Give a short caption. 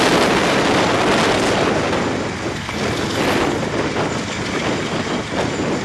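Diesel freight locomotives pulling a freight train past: a steady low engine drone under the rumble of wheels on the rails.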